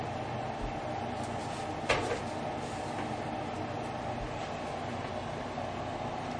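Steady mechanical hum of room machinery, with a single sharp click about two seconds in.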